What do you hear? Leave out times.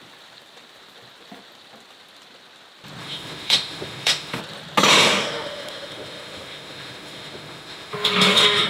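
Wood fire crackling in a brick firebox, with irregular sharp pops over a steady low background and a few short stretches of hiss.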